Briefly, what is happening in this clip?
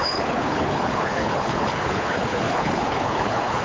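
Muddy floodwater in a flooding desert wash rushing fast beneath a bridge, a loud, steady rushing noise.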